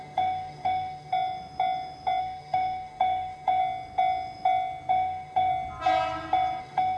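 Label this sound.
crossing bell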